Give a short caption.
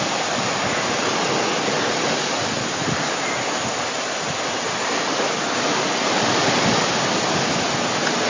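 Steady rushing background noise.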